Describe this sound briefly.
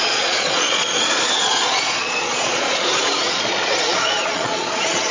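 Radio-controlled drift cars sliding on asphalt: small electric motors whining, rising and falling in pitch with the throttle, over a steady hiss of tyres scrubbing across the pavement.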